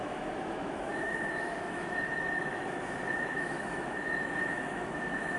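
Metro train running on the line, a steady rumble with a thin high-pitched whine that sets in about a second in and holds.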